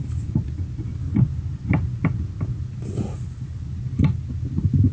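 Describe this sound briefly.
Irregular light clicks and knocks of a steel clutch pedal and its fittings being handled and fitted against the pedal box and the clutch master cylinder pushrod, over a faint steady low hum.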